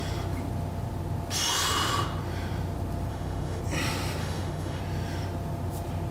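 A man breathing hard through his mouth while doing leg raises: three short, forceful breaths about two and a half seconds apart, the first the loudest, over a faint steady hum.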